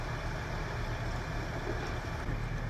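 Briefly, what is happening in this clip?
Heavy vehicle engine idling with a steady low hum.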